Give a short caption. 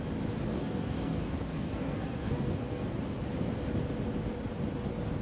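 Vehicle driving along a road at speed: a steady rush of wind and road noise with a faint steady engine hum underneath.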